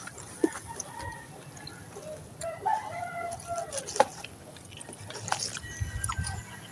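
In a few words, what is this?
rooster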